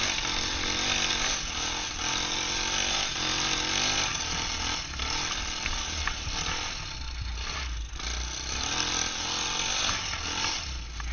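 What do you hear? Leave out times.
A 200 cc quad bike's engine running as it is ridden, its pitch rising and falling with the throttle, with low rumbling wind and bump noise on the mounted camera.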